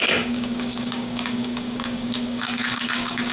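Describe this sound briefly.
A small plastic bag crinkling and rustling as it is handled and opened, a string of irregular short crackles and clicks. A steady low hum runs underneath.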